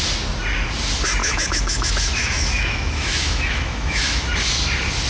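Birds calling: a rapid rattling chatter of about ten notes starts about a second in and lasts about a second and a half, over a short high call repeating a little less than once a second.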